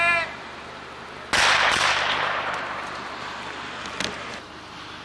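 A starting pistol fires about one and a half seconds in, a sharp loud crack followed by a second crack less than half a second later, then a fading tail, as a sprinter starts from the blocks. About a second before the shot comes one short, high call.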